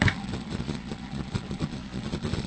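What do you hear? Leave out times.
Wind rushing over the microphone and road-bike tyres rumbling on asphalt while riding, with scattered clicks and rattles.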